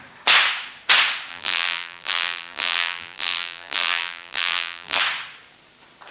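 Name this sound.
whip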